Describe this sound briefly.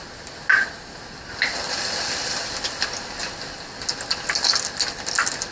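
Battered onion and Spam pieces deep-frying in hot oil: a steady sizzle dotted with sharp crackles and pops.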